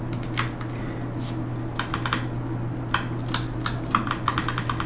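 Computer keyboard keys clicking: scattered single presses, then a quick run of about fifteen presses near the end as the Shift+R shortcut is hit repeatedly.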